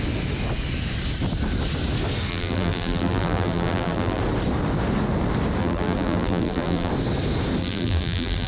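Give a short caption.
Strong wind buffeting the microphone: a loud, steady low rumble with hiss.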